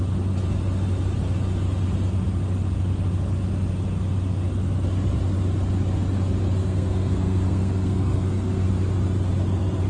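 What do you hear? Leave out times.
Cessna 208 Grand Caravan's single Pratt & Whitney PT6A turboprop engine and propeller droning, heard inside the cabin: a steady, loud low hum with a thin high whine above it.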